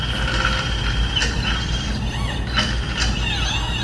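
Stepper motors of a small CNC machine driven by a TinyG motion controller, running. Their whine rises and falls in pitch in short arcs as the axes speed up and slow down, with a few sharp clicks along the way.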